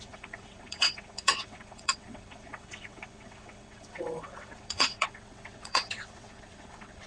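Metal spoon clinking against a ceramic bowl several times, sharp separate clicks, as a seasoned mixture is stirred. A short hum of voice comes about halfway through.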